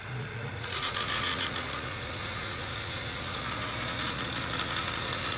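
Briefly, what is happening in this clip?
Wood lathe running with a hand-held turning tool cutting into a spinning magnolia blank.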